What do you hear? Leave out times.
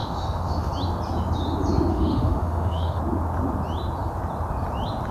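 Small songbirds singing in woodland: short chirps repeated again and again.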